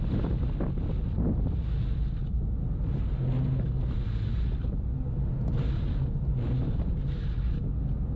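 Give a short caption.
Strong wind buffeting a GoPro action camera's microphone: a loud, steady rushing rumble.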